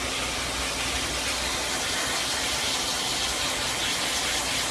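Pet blow dryer blowing a steady hiss of air through its hose.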